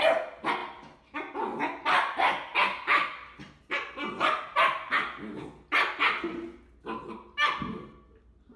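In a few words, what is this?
dog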